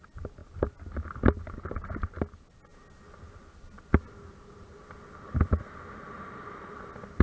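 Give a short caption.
Sharp thumps and knocks at irregular intervals as the pilot's body-mounted action camera jolts during a paraglider's running launch.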